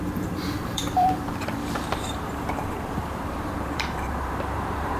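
Wooden puzzle pieces being placed on a wooden game board: a few sharp clicks and taps, the clearest about a second in and near four seconds, over a steady low hum.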